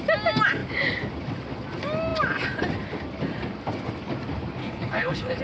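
Steady rush of wind on the microphone aboard a moving pedal boat, with women's voices in short phrases near the start, briefly in the middle and again near the end.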